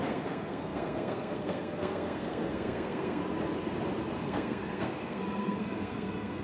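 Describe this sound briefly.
New York City Subway 7 train of R188 stainless-steel cars pulling into a station and slowing, with a steady rumble and repeated clicks of wheels over rail joints.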